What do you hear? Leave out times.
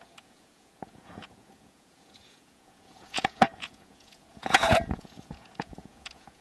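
Handling noise on a YI action camera: scattered clicks and scrapes as things rub and knock against it.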